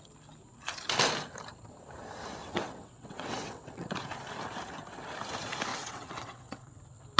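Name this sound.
impacts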